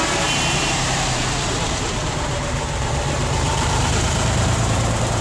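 Heavy lorry diesel engines running at low speed as the lorries drive slowly past, a steady low hum that grows louder about four seconds in.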